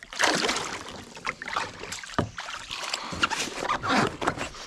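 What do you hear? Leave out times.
Kayak being paddled: the paddle splashes and sloshes in the water, with many irregular knocks and clicks.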